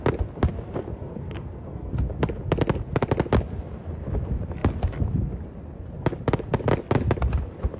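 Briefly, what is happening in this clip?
Fireworks going off in quick succession: many sharp bangs and crackles over a low rumble, bunched in dense clusters with short lulls between.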